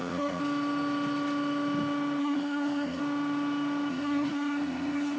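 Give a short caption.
Rotary draw tube bending machine running while it bends 4" x 4" steel tube, giving a steady pitched hum.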